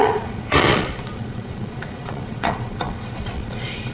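A cooking pot set down on the stovetop with one sharp knock that rings briefly, followed by a smaller clink.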